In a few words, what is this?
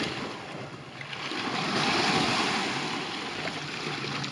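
waves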